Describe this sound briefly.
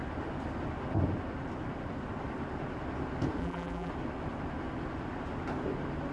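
Rear-loader garbage compactor truck's diesel engine idling steadily as rubbish is loaded by hand into the hopper.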